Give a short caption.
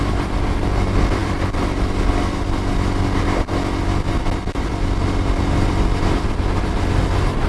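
A 125cc motorcycle engine running at a steady cruise, heard from the rider's seat, with no change in revs.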